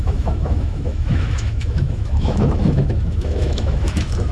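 Small fishing boat's motor running steadily at low speed, with wind buffeting the microphone.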